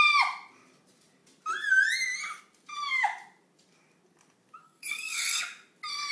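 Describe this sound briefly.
A baby's high-pitched happy squeals: about six short shrieks, each bending up and down in pitch, with brief pauses between them.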